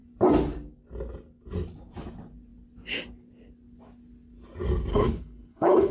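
Large mastiff barking in deep, single woofs spaced a second or more apart: a loud one about half a second in, softer huffs between, two more around five seconds and another loud one near the end. A faint steady hum lies underneath.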